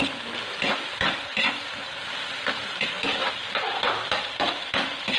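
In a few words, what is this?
stir-frying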